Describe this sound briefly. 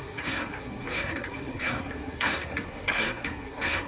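Hands working wires and connectors inside a gas boiler's open casing.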